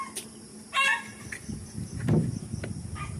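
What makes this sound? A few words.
crickets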